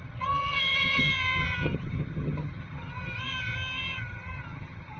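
A baby crying in two long, high wails, the first lasting about a second and a half, the second starting about three seconds in.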